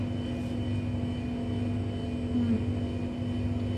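A steady machine hum with several steady whining tones, like a kitchen appliance motor running. A short low murmur comes partway through.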